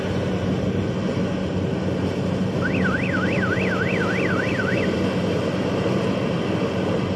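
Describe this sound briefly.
Yanmar rice combine harvester running steadily while harvesting, its engine making an even drone.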